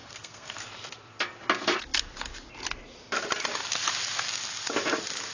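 Eel grilling over a charcoal fire: a steady sizzle as the fat drips onto the hot coals, broken by sharp crackles and clicks, the sizzle growing denser about three seconds in.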